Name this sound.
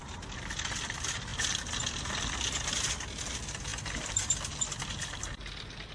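shopping cart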